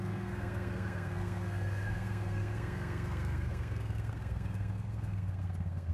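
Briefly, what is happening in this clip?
Can-Am ATV engine running steadily at low revs as the quad crawls slowly over rough forest ground.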